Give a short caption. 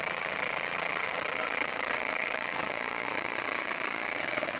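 Handheld demolition hammer (jackhammer) breaking up concrete, hammering rapidly and steadily.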